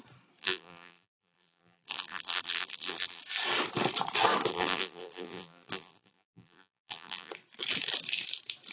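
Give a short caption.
Crinkly foil card-pack wrappers and box wrapping being torn open and crumpled by hand, in three long spells of crackling with short pauses between.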